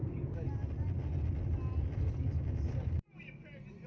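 Steady low rumble of a car cruising on a highway, heard from inside the cabin, with faint voices in the background. The rumble cuts off abruptly a little after three seconds in, leaving much quieter cabin sound.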